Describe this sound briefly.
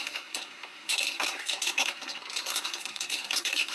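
Ice cubes clinking and knocking against a glass container and a glass jar as the jar is pushed down among them in ice water.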